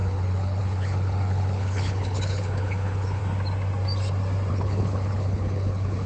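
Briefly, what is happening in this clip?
Heavy earthmoving machine's diesel engine running steadily with a deep, even hum.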